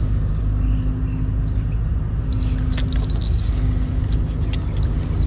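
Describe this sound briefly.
Steady high-pitched insect drone over a continuous low rumble.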